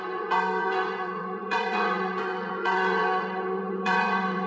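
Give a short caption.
A peal of four church bells, cast by Giovanni Colbacchini of Trento in 1925 and 1931, swinging and ringing together, with a quick, regular run of strikes over a steady hum.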